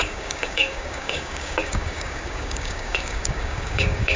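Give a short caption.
Wooden spoon knocking against a metal wok while stirring diced fat in it, each knock with a short metallic ring: a few scattered knocks.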